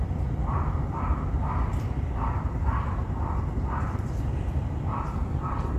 Sound effects > Animals
Rottweiler puppies howling and barking through a window.